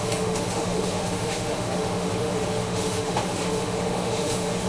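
Small banana pancakes sizzling softly in a buttered frying pan over a gas burner, with scattered faint crackles and a few light spatula ticks against the pan, over a steady low hum.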